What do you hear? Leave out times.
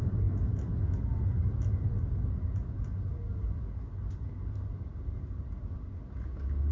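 Low, steady rumble of a car driving, heard from inside the cabin: engine and road noise.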